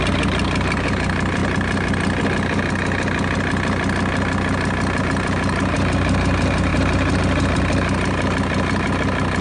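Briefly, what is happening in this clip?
Volkswagen T4 2.5 TDI five-cylinder turbodiesel idling steadily, heard close up in the engine bay.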